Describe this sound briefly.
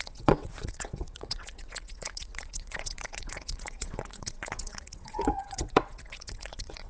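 A poodle eating soft pumpkin and seafood soup from a bowl, right at a clip-on microphone: a dense, unbroken run of wet chewing, lapping and smacking clicks.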